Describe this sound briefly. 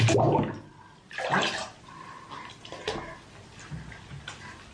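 Bath water splashing and sloshing in a bathtub as a toddler plays in it.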